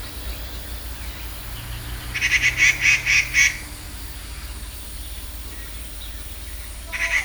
頭屋鄉北岸道路, Miaoli County - Birds call
Near the reservoir, sound of the plane, Birds sound, Binaural recordings, Sony PCM D100+ Soundman OKM II